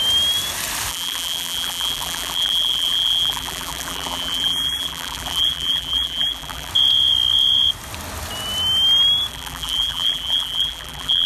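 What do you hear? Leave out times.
A firefighter's PASS alarm on an SCBA pack beeping.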